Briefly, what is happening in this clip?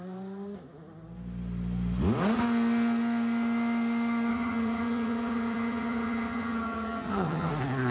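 Rally2 cars' 1.6-litre turbocharged four-cylinder engines at a stage start.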